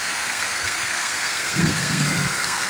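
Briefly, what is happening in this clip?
Heavy rain pouring down onto a bare, waterlogged dirt yard: a steady, even hiss.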